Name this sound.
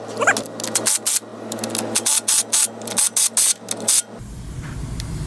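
impact driver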